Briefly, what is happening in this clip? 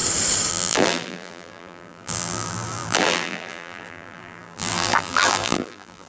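Firecrackers going off in short separate bursts.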